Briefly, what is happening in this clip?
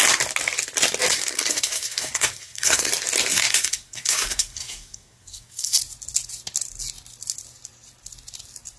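Wrapper of a 1992 Fleer Ultra Series 2 baseball card pack being torn open and crinkled. A few faint clicks come first.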